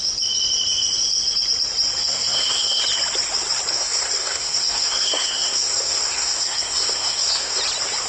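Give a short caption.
Tropical forest ambience: insects trilling in a steady, finely pulsing high drone.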